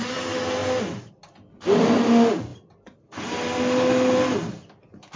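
Hand-held immersion blender pulsed on and off four times, each pulse about a second long, its motor whine rising as it spins up and falling as it stops, while it purées pumpkin and taro soup in a steel pot.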